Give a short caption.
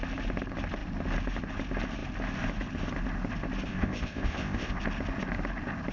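Wind buffeting the microphone: a constant low rumble with a noisy hiss, dotted with many small clicks and creaks.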